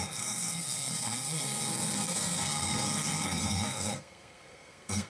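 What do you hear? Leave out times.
A sleeping person snoring.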